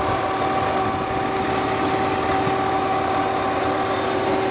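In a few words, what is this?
engine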